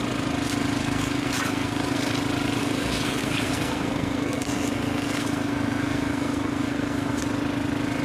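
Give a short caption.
A steady engine or motor hum.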